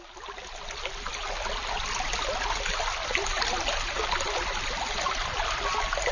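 A soft, steady trickling noise with many tiny crackles, like running water, fading in over the first second.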